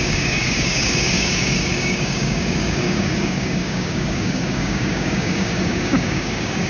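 Steady rumbling noise of a car driving slowly off a ferry's vehicle deck, heard from inside the car, with one sharp knock about six seconds in.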